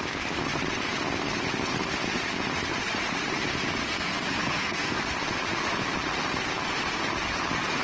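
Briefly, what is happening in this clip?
Heavy rain falling steadily, a dense unbroken hiss.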